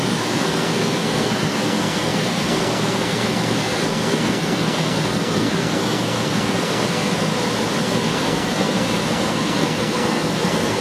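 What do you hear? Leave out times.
Electric air blower keeping an inflatable bounce house inflated: a loud, steady rushing whirr with a faint hum.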